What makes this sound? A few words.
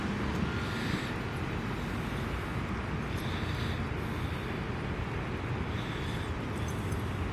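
engine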